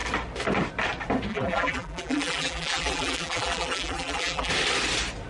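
Tissue paper rustling and crinkling as hands pull it open inside a cardboard shoe box, with a couple of sharper knocks of the box and lid in the first second.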